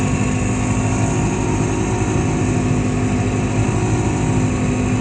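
Old tractor's engine running steadily, heard from inside the cab: an even drone with a fast, steady low pulsing.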